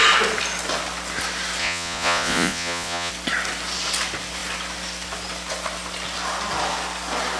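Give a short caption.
Small handling noises: scattered soft clicks and rustles.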